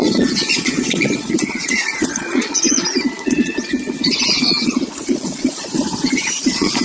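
Dry sugarcane leaves rustling and crackling as they are gathered and dragged by hand, with a few short high calls above the rustle.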